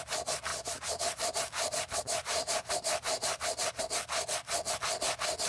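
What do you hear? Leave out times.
Bristle brush scrubbing a white leather sneaker in quick, continuous back-and-forth strokes, a dry rapid scratching.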